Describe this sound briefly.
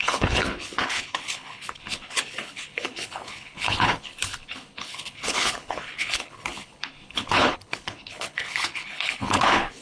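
A sheet of origami paper being folded by hand on a plastic cutting mat: irregular rustling and sliding, with short sharp strokes as the folds are creased flat.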